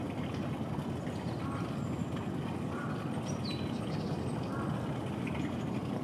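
Steady outdoor background noise with a few faint, short high chirps scattered through it.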